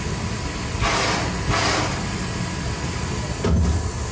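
Steam locomotive taking on water at a water tower: two short rushes of noise about a second in, then a single heavy thump near the end, over a steady low rumble.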